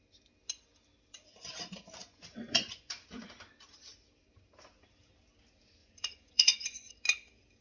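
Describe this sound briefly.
A glass jar handled on a kitchen counter: its metal screw lid is twisted off and set down with a run of scraping clicks.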